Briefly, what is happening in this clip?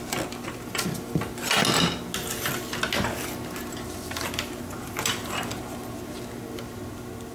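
Aluminium reflector rods of a GE 24792 attic antenna being press-fit into plastic holder strips by hand: scattered clicks and light metallic clatter.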